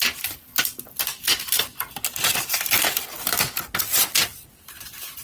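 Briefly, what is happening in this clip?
Black plastic insulating wrap being peeled off a 2.5-inch laptop hard drive: crinkling and tearing of the sheet and its adhesive in rapid scratchy bursts.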